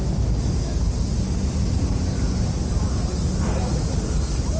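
City street ambience: a steady low rumble of traffic and crowd, with faint voices of passers-by near the end.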